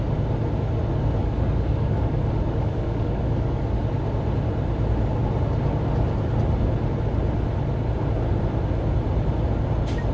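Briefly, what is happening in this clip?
Steady drone of a semi-truck's engine and tyres heard inside the cab while cruising at highway speed, about 65 mph.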